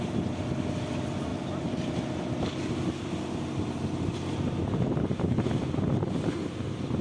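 Fishing boat's engine running steadily under way, with wind noise on the microphone.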